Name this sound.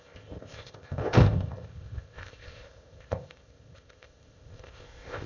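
car door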